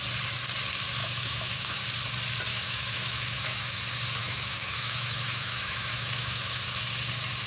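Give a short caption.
Raw chicken thigh pieces with shallot, garlic, ginger and chiles sizzling in hot oil in an enameled cast-iron Dutch oven while being stirred with a wooden spoon: a loud, steady sizzle that eases off a little over time, with a few faint ticks.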